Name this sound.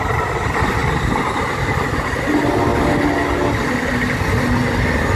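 passenger train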